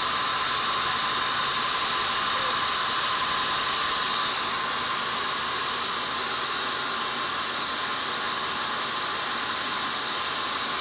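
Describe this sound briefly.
Band sawmill blade ripping a large teak beam, a loud steady high-pitched whine of the saw cutting through the wood.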